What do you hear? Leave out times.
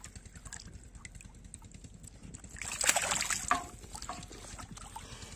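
Shallow pond water splashing and sloshing as a hooked catfish thrashes at the surface on a hand line.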